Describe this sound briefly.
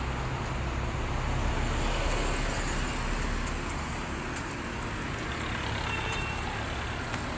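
Road traffic rumbling past.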